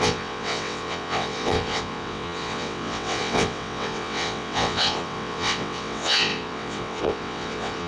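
Dough being pressed and kneaded by hand in a stainless steel plate, the plate giving six or so sharp knocks and clinks spaced a second or two apart, the loudest about five and a half seconds in.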